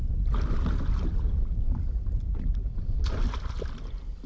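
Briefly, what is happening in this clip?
Lake water splashing and sloshing as a musky thrashes in a landing net at the side of a boat, over a steady low wind rumble on the microphone.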